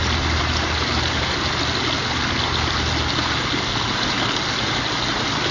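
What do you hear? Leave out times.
Steady trickle and rush of running water from a garden pond's water feature.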